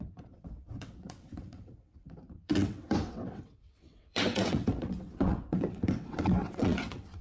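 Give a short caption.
A cardboard retail box being opened by hand.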